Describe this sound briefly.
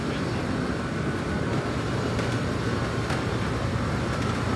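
Steady street noise.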